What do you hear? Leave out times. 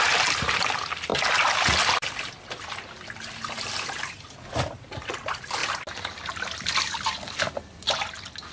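Water poured from a scoop over softened napa cabbage in a steel bowl, with hands rinsing and swishing the leaves; the pouring and splashing come in several spells.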